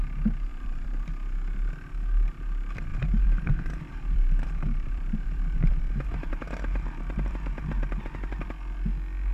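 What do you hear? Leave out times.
Motorcycle rolling slowly down a stony dirt trail with its engine barely heard. Tyres and chassis give scattered knocks and rattles over stones and ruts, over a steady low rumble.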